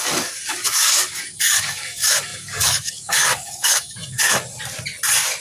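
A hand trowel scraping and scooping through a heap of dry sand and cement as it is mixed, in a run of short rasping strokes about one to two a second.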